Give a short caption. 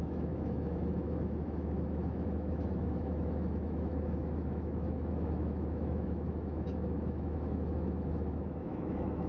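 Airbus A321-200 jet engines and airflow heard inside the passenger cabin during the climb after takeoff, a steady loud rumble.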